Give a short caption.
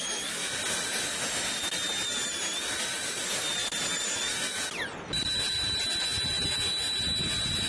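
High-speed dental handpiece whining steadily as its bur cuts a crown preparation on an upper central incisor, the pitch dipping slightly now and then as it bears on the tooth.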